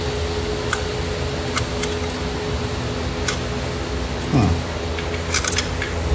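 Screwdriver turning a small Phillips screw into a metal ignition backing plate by hand: a handful of sharp little metallic clicks and ticks, spaced irregularly, over a steady background hum.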